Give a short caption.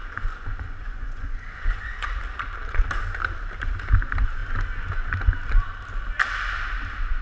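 Inline hockey play heard from a helmet-mounted camera: a steady rush and low rumble from skating and air over the helmet.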